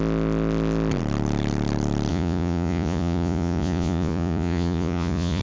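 Two 15-inch Kicker L7 subwoofers, driven by 2000 watts RMS, play loud, deep, sustained bass notes that step to a new pitch about once a second, as in a heavy bass line.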